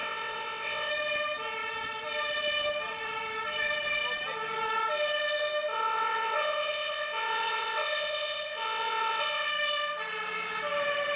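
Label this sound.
siren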